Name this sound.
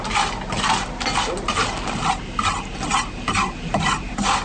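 stirring in pan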